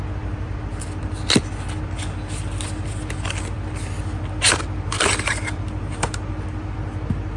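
Hands handling a small cardboard cosmetics box and taking out a plastic blush compact: light ticks and rustles, one sharp click about one and a half seconds in, and a cluster of louder clicks and scrapes around four and a half to five and a half seconds in, over a steady low hum.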